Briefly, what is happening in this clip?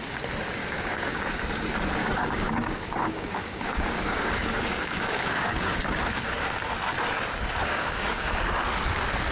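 Wind buffeting the camera microphone over the rolling noise of mountain-bike tyres on rocky dirt singletrack. A few sharp knocks and rattles come from the bike as it runs over rough ground.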